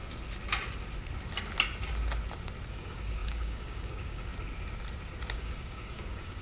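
Metal drive chain of an electric bike clicking and clinking faintly as it is worked by hand onto the rear wheel's sprocket: a few scattered clicks, the sharpest about one and a half seconds in, over a faint steady high tone.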